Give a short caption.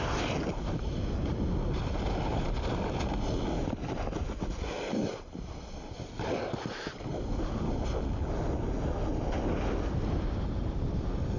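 Wind rushing over the microphone of a body-worn camera as a splitboard slides and carves over wind-packed snow, a steady loud hiss.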